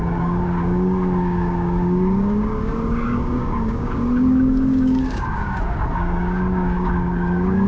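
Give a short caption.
Infiniti G35's VQ35 V6 revving up and down hard through a drift run, heard inside the cabin, with tyres squealing in several long stretches.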